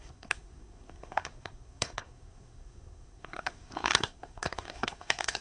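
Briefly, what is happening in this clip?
Plastic bag of Party Krong Krang crispy snacks crinkling as it is handled and turned over in the hands. Scattered crackles.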